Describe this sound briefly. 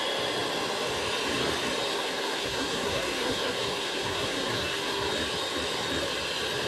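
Kenwood electric hand mixer running steadily, its beaters whisking cake batter in a stainless steel bowl.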